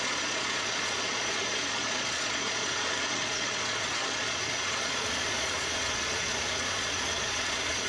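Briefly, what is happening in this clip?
Milling machine spindle running flat out at 1600 RPM while a 3 mm high-speed-steel ball-nose end mill cuts a shallow groove, about half a millimetre deep, across a metal soft-jaw blank.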